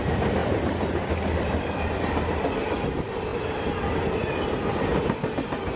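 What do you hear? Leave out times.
Freight cars of a long mixed manifest train rolling past at speed.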